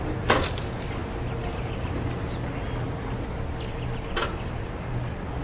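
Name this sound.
meat sizzling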